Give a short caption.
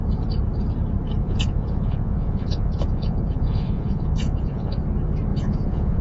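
A person chewing a mouthful of bacon burger close to the microphone, with scattered small mouth clicks over a steady low hum.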